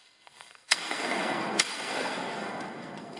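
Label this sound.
duck call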